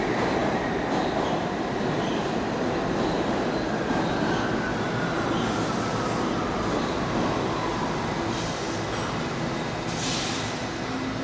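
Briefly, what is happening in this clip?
R68 subway train pulling into an underground station.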